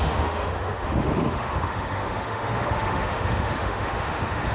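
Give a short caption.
Porsche 992 Carrera 4S's twin-turbo flat-six running and pulling away, mixed with traffic on a wet road: several cars swish past, their tyre hiss on the wet surface rising and falling, over a steady low rumble.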